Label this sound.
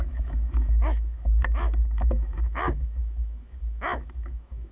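roe deer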